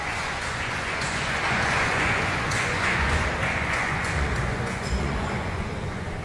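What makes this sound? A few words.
applause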